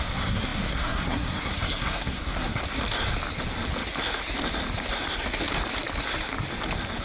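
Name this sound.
mountain bike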